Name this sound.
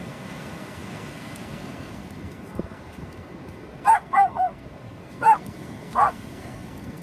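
dog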